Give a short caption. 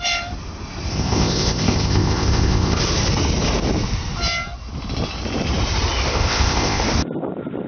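Trains passing one after another.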